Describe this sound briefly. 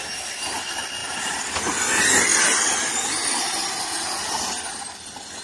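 Losi 5ive-T 1/5-scale RC truck with a Lehner brushless motor on 12S, its motor whining as it accelerates and its tyres throwing up loose sand.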